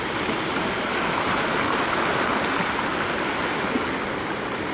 Recording of the sea during one hour on the Kora Karola beach. It's high tide. Waves are big and strong. Shingle are rolling every wave.